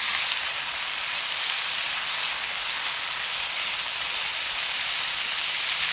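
Bacon, sausages, mushrooms and hash browns sizzling steadily in a cast iron multi-section frying pan over a campfire.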